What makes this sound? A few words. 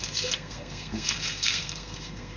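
garlic peeling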